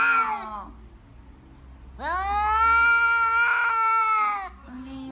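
Tabby cat yowling in two long, drawn-out calls. The first tails off about half a second in; the second starts near the middle, lasts over two seconds, and rises then falls in pitch.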